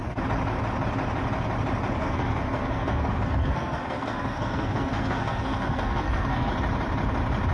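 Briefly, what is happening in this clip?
Fire engines' engines running steadily, a continuous low rumble.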